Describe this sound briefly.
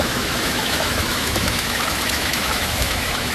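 Steady wind rush and rumble on a phone microphone, with faint scattered crunches of footsteps on loose stones.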